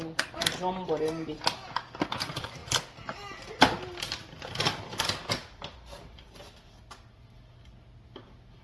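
Plastic bag of frozen jumbo shrimp being handled and opened, crinkling with many quick sharp crackles that thin out about six seconds in.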